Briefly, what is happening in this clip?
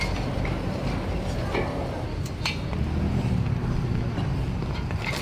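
Metal ladles clinking and scraping against a wok, a few sharp clinks over a steady low rumble.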